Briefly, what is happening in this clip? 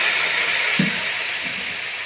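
Splash of water hitting hot oil and fried onion and ginger-garlic paste in a wok, hissing loudly and sizzling, the sizzle slowly dying down as the water heats through.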